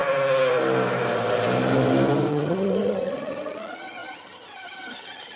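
Vacuum cleaner played as an instrument through the mouth: a buzzing, wavering tone that slides down in pitch and back up, fading after about three seconds.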